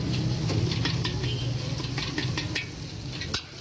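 Long steel ladle scraping and clanking against a large steel wok as diced food is stir-fried, with oil sizzling. The ladle strokes come a few times a second, with a sharper knock about three and a half seconds in, when a low hum underneath drops away.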